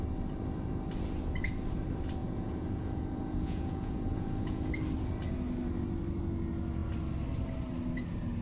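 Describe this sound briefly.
Cabin sound of an Alexander Dennis Enviro400 double-decker bus on the move: engine and drivetrain running with a heavy low rumble.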